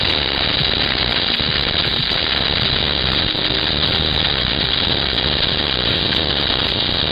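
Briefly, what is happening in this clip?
Electric arc welding: the arc running steadily through the whole weld pass with an even crackle.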